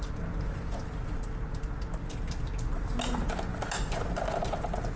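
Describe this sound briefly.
Water running and dripping off a whole steamed lobster as it is lifted out of a stainless steel steamer basket, with a few sharp clinks and knocks of the metal pot and lid.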